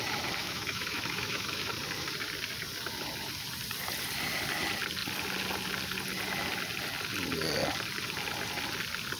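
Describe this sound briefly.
Fish deep-frying in a pot of hot oil: a steady sizzle and crackle of bubbling oil.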